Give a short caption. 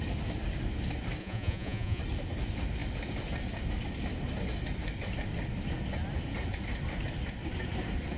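Freight train rolling steadily past, its wagon wheels clicking and clattering over the rail joints.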